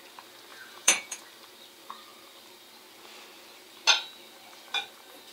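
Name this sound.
spoon and pot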